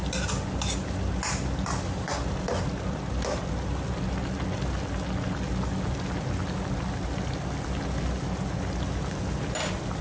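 Metal ladle clinking and scraping against a wok as a pork and liver stew is stirred: a quick run of clinks at first, then the stew simmering with a steady hiss and bubble, and a few more clinks near the end.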